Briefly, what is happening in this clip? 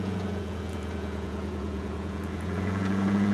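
Engine of the Jolly Jumper proto trial truck, a 4x4 of about 200 kW, running low and steady as it crawls over rough ground.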